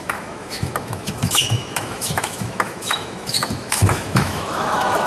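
Table tennis rally: the ball clicking off rackets and the table in an irregular run of sharp knocks, the loudest a hard hit a little over three and a half seconds in. A few short high-pitched squeaks, typical of players' shoes on the court floor, come between the hits.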